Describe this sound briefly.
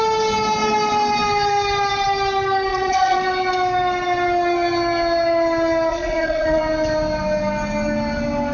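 Fire truck siren: one tone spins up.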